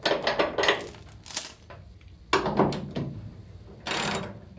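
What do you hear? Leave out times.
Hand socket ratchet clicking in repeated short strokes as a bolt is turned under a car, with metal tools and parts handled between the strokes.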